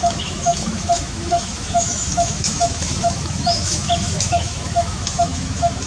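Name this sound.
bird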